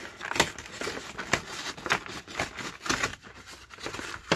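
Cardboard packaging being pried and torn open by hand: an irregular run of crackles, clicks and crinkles.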